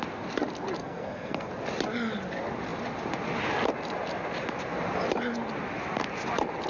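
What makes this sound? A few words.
tennis ball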